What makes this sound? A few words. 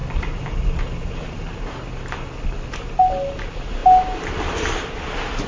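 animal squeak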